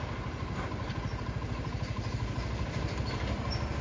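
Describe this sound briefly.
Mercedes-Benz 1521 truck's six-cylinder OM366LA turbo-intercooled diesel pulling away with a trailer in tow.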